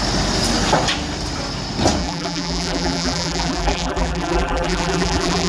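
Diesel engine of a Hyundai HW160 wheeled excavator running as it digs, a steady rumble with two short knocks about a half and one and a half seconds in.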